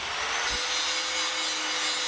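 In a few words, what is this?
angle grinder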